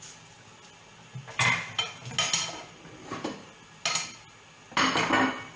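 Kitchen utensils clinking and knocking against cookware: about half a dozen sharp, irregular strikes with a short metallic ring, starting about a second in, the loudest pair near the end.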